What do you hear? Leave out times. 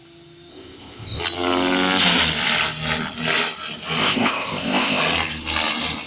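Align T-Rex 550L electric RC helicopter in flight: motor and gear whine over the chop of the rotor blades, the pitch gliding up and down as it swoops about.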